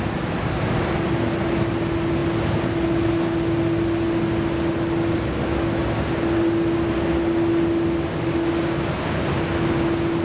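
Steady mechanical hum and rushing noise with one constant mid-pitched tone, like a fan or other machinery running.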